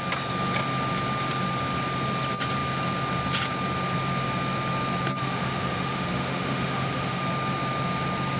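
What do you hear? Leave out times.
Steady drone of an airliner's cabin: ventilation and engine hum with a couple of steady tones.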